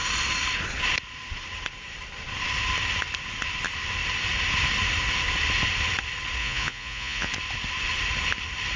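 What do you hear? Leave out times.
Chevrolet D-Max pickup driving at highway speed, heard from a camera mounted on its outside: a loud, steady rush of wind and road noise with a constant whine.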